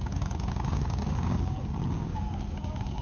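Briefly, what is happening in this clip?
Several cruiser motorcycle engines running with a steady low rumble as a group of bikes rolls into a parking lot.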